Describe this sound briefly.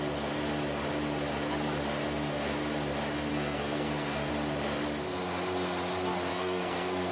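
A motor or engine running steadily with a droning hum.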